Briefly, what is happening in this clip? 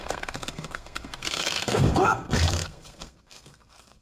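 Scraping and crunching noise.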